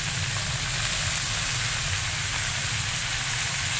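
Mung bean sprouts sautéing in a hot wok, a steady sizzle of frying.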